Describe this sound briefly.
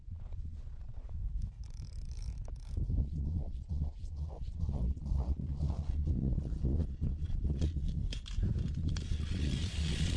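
Hand ice auger drilling a hole through lake ice.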